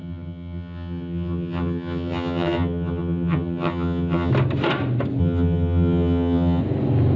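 Plastic clicks and knocks from the twist-tray ice maker of an LG GN-B195SQMT refrigerator as its tray drawer is handled and slid shut, a handful of sharp clicks in the middle. Under them a steady low hum grows louder in the second half.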